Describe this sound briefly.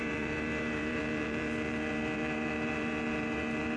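CFM56 turbofan engines of an Airbus A319 running at climb thrust, heard inside the cabin behind the wing: a loud, steady engine drone with several held tones over a rushing noise.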